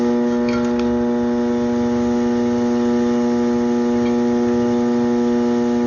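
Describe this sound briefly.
Electric potter's wheel running with a steady electrical hum, a stack of even overtones, while a trimming tool works a leather-hard clay pot.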